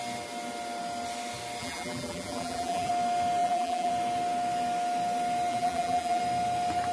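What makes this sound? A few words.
vacuum cleaner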